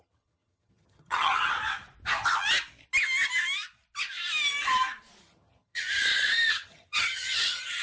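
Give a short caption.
Dogs barking, yapping and growling in a long series of loud, short calls with wavering pitch.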